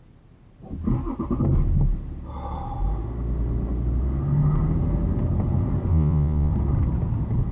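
Car engine and road noise heard from inside the cabin while driving. It comes in suddenly about half a second in, is loudest for the next second or so, then settles into a steady rumble.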